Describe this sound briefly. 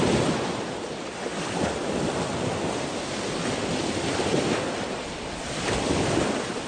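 Ocean surf.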